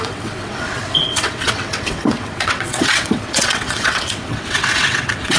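Metal spoon scooping cooked rice out of a steel pot and into a glass dish: light, irregular clicks and taps of metal against the steel pot and the glass.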